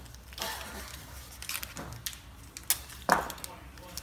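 Blue painter's tape being handled and pulled off its roll, with a few short faint rips and clicks. The sharpest comes about three seconds in.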